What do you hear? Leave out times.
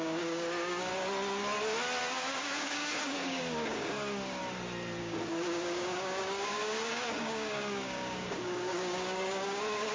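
IndyCar's Honda 2.2-litre twin-turbo V6 at racing speed, heard from the cockpit.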